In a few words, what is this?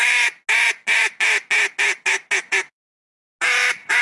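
duck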